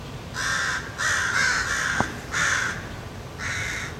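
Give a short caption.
Several American crows cawing over and over, harsh caws in quick series with several birds overlapping.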